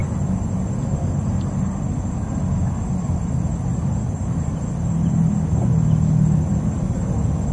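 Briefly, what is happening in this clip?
Crickets trilling steadily in a continuous high-pitched chorus.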